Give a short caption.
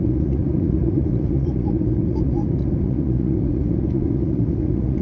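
Steady, loud cabin noise of a Boeing 737-8 airliner in flight, heard from a window seat: a deep rumble of the engines and the airflow over the fuselage.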